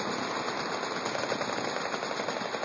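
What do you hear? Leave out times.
Many machine guns firing together on a firing line: a continuous, dense rattle of automatic fire, easing slightly a couple of times.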